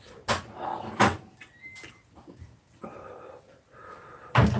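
Eating ramyun with metal chopsticks at a table: three short sharp clacks, about half a second in, a second later, and the loudest near the end, with quieter noises between.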